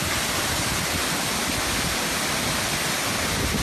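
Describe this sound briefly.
Waterfall pouring into a rock pool.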